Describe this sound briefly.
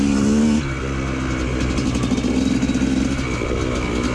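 TM 250EN 250cc two-stroke enduro motorcycle engine under way, revving with the throttle so that its pitch rises and falls many times.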